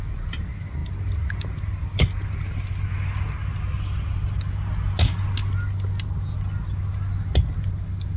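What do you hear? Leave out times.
Sharp knocks or strikes at irregular intervals, about a dozen.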